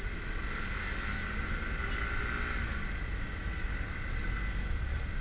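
Honda CB150R's single-cylinder engine running at low road speed, its note shifting gently with the throttle, under a heavy, steady rumble of wind on the action camera's microphone.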